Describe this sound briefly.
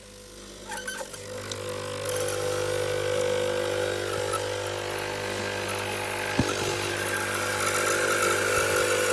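Sage Nespresso Creatista Plus coffee machine's pump humming steadily through a descaling cycle, with water pouring into a plastic jug.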